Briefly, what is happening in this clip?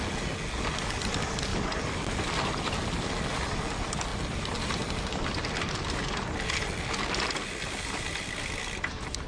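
Mountain bike ridden fast on a trail, with wind buffeting the microphone over tyre rumble and scattered clicks and rattles from the bike.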